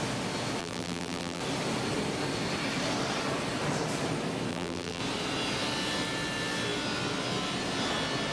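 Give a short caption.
Running industrial machinery.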